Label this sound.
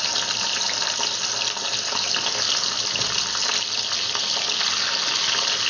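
frying fish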